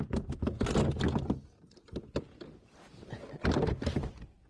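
Rapid knocks, thumps and rustling against a plastic kayak hull as a hooked flounder thrashes while being landed, with a second loud burst of knocks near the end.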